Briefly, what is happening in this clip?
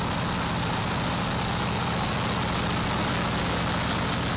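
Harley-Davidson FXSBSE Breakout's Twin Cam V-twin running through a Jekill & Hyde exhaust while cruising at steady speed, a crisp exhaust note holding an even pitch over road and wind noise.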